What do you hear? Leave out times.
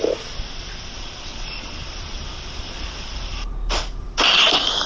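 Hiss and crackle from a remote caller's open video-call line while the phone is being handled.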